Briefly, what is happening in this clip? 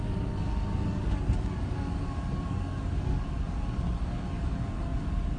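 Car engine and road rumble heard from inside the cabin while driving, with a faint steady whine above the low rumble.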